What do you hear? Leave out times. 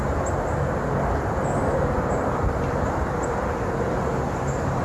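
Wind blowing across the camera microphone, a steady rumbling noise.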